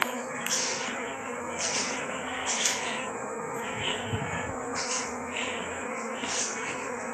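A honeybee swarm buzzing in flight: a steady drone from thousands of bees in the air, with brief louder buzzes every second or so.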